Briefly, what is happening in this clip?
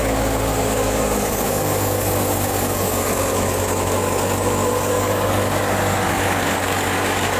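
Batala wheat thresher running steadily under load, a continuous engine and machinery drone as it threshes wheat and blows out the chaff.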